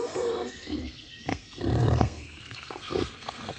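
Wild boar calling: a higher, wavering call at the start, then a run of short, low grunts at irregular intervals.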